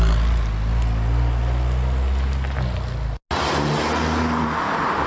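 A car engine running low and steady as the car rolls slowly past, then a sudden cut to another car's engine running.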